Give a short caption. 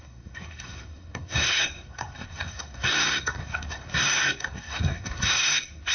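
Repeated short blasts of compressed air from a shop air-hose nozzle into the spark plug hole of a Stihl MS 250 chainsaw.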